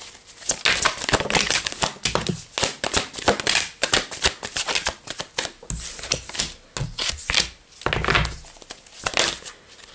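A tarot deck being shuffled by hand: a quick, irregular run of card clicks and snaps, with cards falling out onto a wooden table and a few dull thuds.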